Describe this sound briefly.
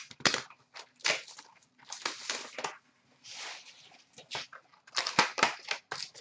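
Hockey card packs and their cardboard box being handled: irregular rustling and crinkling of foil pack wrappers and cardboard as packs are pulled out and sorted.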